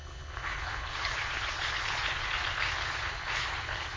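Congregation applauding: dense, even clapping that starts about half a second in and carries on.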